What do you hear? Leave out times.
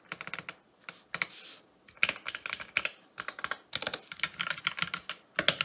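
Mechanical keyboard fitted with stock, factory-lubed Gateron Oil King linear switches (55 g) and PBT keycaps, in a lightly foam- and tape-modded ID67 v2 board, being typed on in quick runs of keystrokes with brief pauses.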